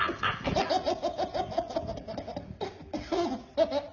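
Toddler laughing in quick, repeated bursts: a fast run of ha-ha pulses about a second in, then another round of laughing near the end.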